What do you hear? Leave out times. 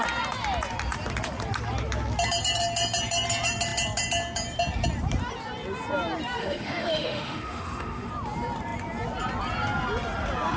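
A cowbell rung fast and steadily, in two spells.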